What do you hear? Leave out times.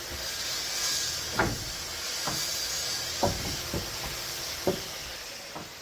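Hammer blows on wooden wall framing.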